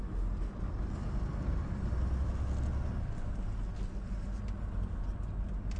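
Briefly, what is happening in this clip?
A semi truck's engine and road noise heard from inside the cab while driving: a steady low rumble with a hiss of tyre and wind noise over it.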